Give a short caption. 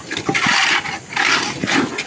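Scattered knocks and a few short scrapes of hand concrete work, with metal pans and shovels.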